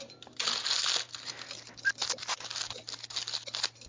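Crumpled aluminum foil crinkling as a wad of it is pushed into the neck of a glass Erlenmeyer flask. There is a dense burst of rustling about half a second in, then scattered light crackles.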